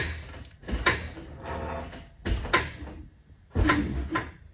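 Ratchet wrench being worked on a bolt: short bursts of clicking and metal knocks on each stroke, several strokes roughly a second apart.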